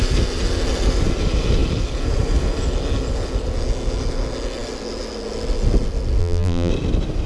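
Wind rushing over a helmet-camera microphone, mixed with tyre noise, as a dirt bike rolls along in a wheelie with its engine cut out. A faint steady engine drone sits underneath, and the rush eases briefly about five seconds in.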